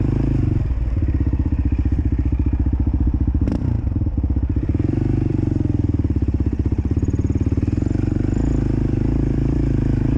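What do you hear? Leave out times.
Enduro dirt bike engine running steadily while ridden along a trail, with a few short knocks through it.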